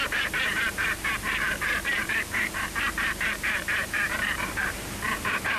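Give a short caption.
Northern gannets calling at a breeding colony.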